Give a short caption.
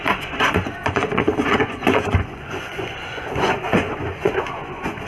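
Cardboard laptop box being handled and slid about: irregular scrapes, rustles and knocks.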